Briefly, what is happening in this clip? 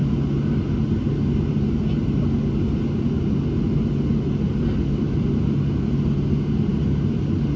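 Inside the cabin of a Boeing 737-700 taxiing on its CFM56-7B engines at idle: a steady low drone with a constant hum, unchanged throughout.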